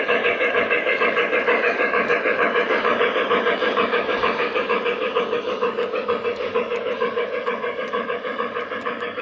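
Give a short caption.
Lionel Western Maryland Shay model steam locomotive running with rapid, even steam chuffing and a steady hum of motors and wheels on the track.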